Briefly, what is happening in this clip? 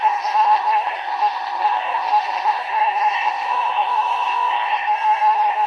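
Emergency Alert System alert playing through an Eton hand-crank weather radio's speaker.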